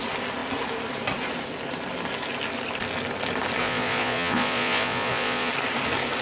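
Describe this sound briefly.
Eggplant slices frying in sauce in a nonstick pan: a steady sizzle, with a slotted spatula scraping and tapping against the pan as they are stirred.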